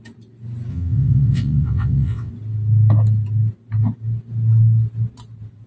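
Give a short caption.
Small clicks and ticks from a precision screwdriver and tiny screws working on a small metal sound card case.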